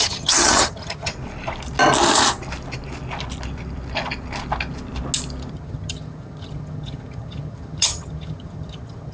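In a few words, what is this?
noodle slurping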